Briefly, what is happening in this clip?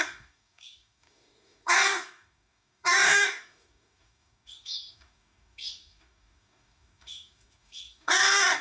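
Fledgling crow cawing.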